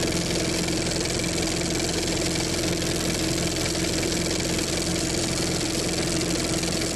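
An engine running at a steady speed, fading out at the end.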